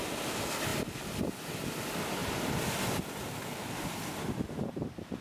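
Ocean waves breaking and washing over a rocky shoreline, with wind buffeting the microphone. The rush of surf falls off abruptly about three seconds in, leaving mostly the wind rumble.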